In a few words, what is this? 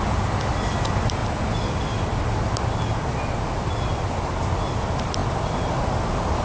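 birds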